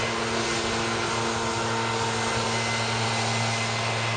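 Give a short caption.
Steady mechanical hum made of several even tones, under a constant rush of wind noise across the microphones.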